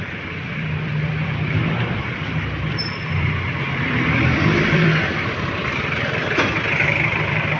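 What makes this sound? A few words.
jeepney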